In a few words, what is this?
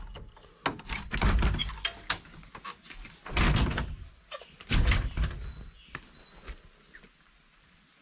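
handling noise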